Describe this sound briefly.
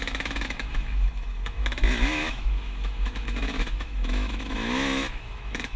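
Dirt bike engine ridden on the trail, its pitch rising and falling again and again as the throttle is opened and closed, heard from the rider's helmet camera with a low wind rumble on the microphone.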